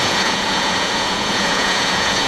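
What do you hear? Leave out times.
Jet ski running on open water, a steady rush of engine, water and wind with no clear pitch, easing off slightly as it goes.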